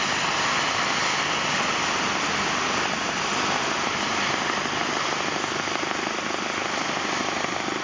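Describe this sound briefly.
Twin-engine rescue helicopter approaching overhead to land, its rotor and turbines running steadily.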